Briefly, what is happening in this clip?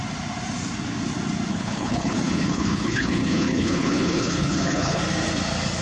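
A motor vehicle's engine passing.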